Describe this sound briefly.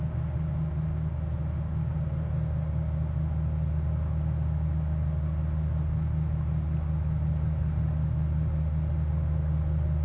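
A steady low rumble that does not change.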